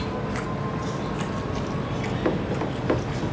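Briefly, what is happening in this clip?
A person eating rice and mutton by hand: a few scattered small clicks and smacks of chewing and of fingers on the plate, over steady background noise.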